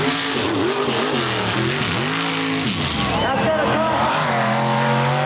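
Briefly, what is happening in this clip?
Mega mud trucks' engines revving hard, the pitch climbing and dropping again and again as the trucks power through the mud course, one run after another.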